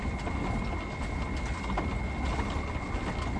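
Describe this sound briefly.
Sprinter camper van rolling slowly along a dirt and gravel road, heard from inside the cab: a steady low road rumble with scattered small clicks and rattles, and a thin steady high tone running underneath.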